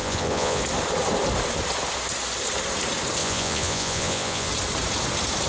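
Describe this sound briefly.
Heavy, steady rain of Hurricane Nicole pouring down.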